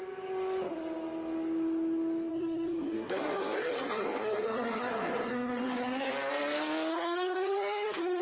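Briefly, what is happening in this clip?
Ferrari 458 Italia GT2 race car's naturally aspirated V8 at high revs on track.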